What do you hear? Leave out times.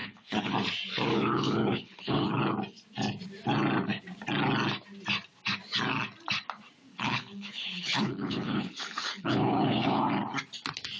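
Small dog growling in short bouts, one after another, while tugging at a slipper it won't give up: a playful, possessive tug-of-war growl.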